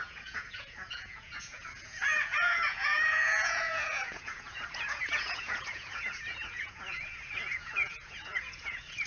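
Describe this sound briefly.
A brood of Muscovy ducklings peeping continuously in a dense, high chatter.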